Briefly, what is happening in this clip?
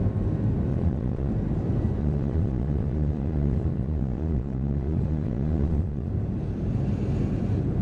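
Jet airliner cabin noise heard from a window seat over the wing: the engines run with a steady, unchanging rumble as the aircraft rolls slowly on the ground.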